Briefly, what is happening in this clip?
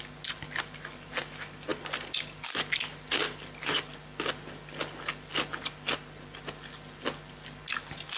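A person chewing and biting crisp food close to the microphone, a meal of blanched cuttlefish and raw vegetables: a steady run of crunches and chewing.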